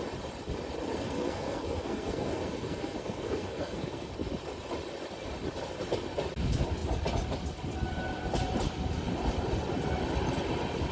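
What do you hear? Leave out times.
Konkan Kanya Express passenger train running, its wheels clicking over rail joints.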